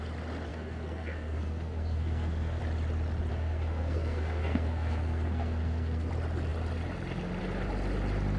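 Choppy harbour water slapping and washing against rocks at the foot of a jetty wall. Under it runs a steady low hum that grows louder and shifts in pitch about three-quarters of the way through.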